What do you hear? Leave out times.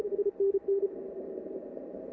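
Morse code (CW) coming through an Icom IC-7610 HF transceiver.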